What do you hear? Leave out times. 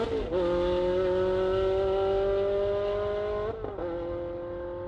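Straight-piped Ferrari 360 Challenge V8 accelerating hard.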